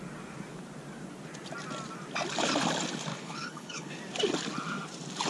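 Hooked pike thrashing at the surface close to the bank, splashing in short bursts: first about halfway through, then twice more near the end.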